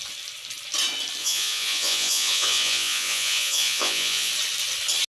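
Onion, tomato and bay leaf sizzling in hot oil in a kadai, with salt and turmeric just added, while a flat metal spatula stirs and scrapes against the pan. The stirring starts about half a second in, with a string of sharp scrapes over the sizzle, and the sound cuts off suddenly near the end.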